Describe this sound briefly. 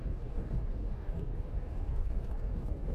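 Steady road noise inside a car cruising at speed on a wet dual carriageway: a continuous low rumble of tyres, engine and wind that stays even throughout.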